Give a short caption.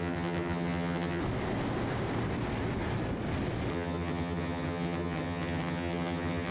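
Steady rushing noise on the open deck of a moving ferry: wind on the microphone mixed with the ship's engine drone and the churn of its wake, unbroken and even in level.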